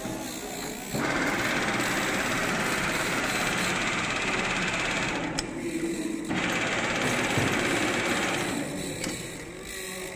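The carriage of a 16K20 screw-cutting lathe moving under power along the bed, a steady mechanical running noise of the feed drive. It runs twice, with a short stop in between while the feed lever is shifted.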